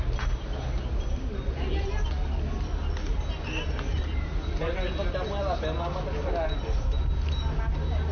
Soundscapes > Urban
Bell Sounds, Temple in Bangkok, Thailand (Feb 23, 2019)
Metal bell sounds recorded in a temple environment in Bangkok, Thailand. Includes surrounding temple ambiance.